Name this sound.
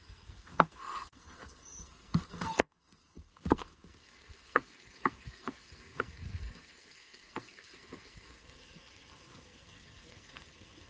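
knife chopping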